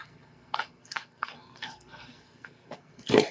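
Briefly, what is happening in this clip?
Mouth sounds after a swig of soda from a plastic bottle.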